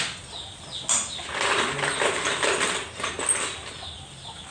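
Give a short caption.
Scattered metal knocks and clanks from hand work on a small motorcycle engine.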